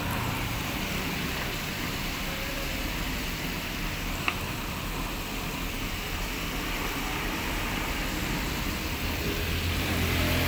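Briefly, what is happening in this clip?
Chicken pieces deep-frying in hot oil in a wok, a steady sizzle over a constant low background rumble.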